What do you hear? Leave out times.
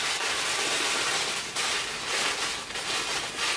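Tissue paper rustling and crinkling in uneven bursts as a bath bomb is unwrapped and wrapped back up by hand.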